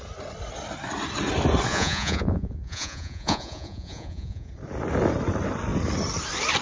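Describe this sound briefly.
Electric radio-controlled trucks driving hard on sand: motor and drivetrain whine rising in pitch as they accelerate, over a low rumble, broken by several abrupt cuts.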